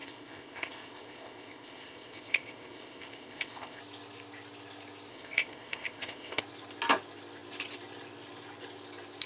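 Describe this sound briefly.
Desoldering a micro AIO board with a soldering iron and copper solder wick: irregular small clicks and crackles, a dozen or so sharper ticks, over a steady low hum.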